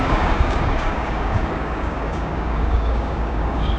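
Loud, steady rumbling noise with a hiss over it and a few faint ticks.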